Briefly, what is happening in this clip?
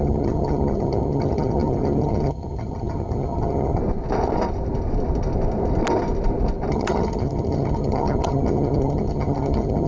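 Steady rumbling noise of a bicycle moving over asphalt, tyres rolling and air rushing past, with a few sharp clicks or rattles.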